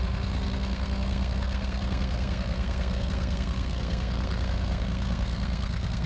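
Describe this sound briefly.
Farmall tractor engine running loud and steady under heavy load as it pulls a weight-transfer sled.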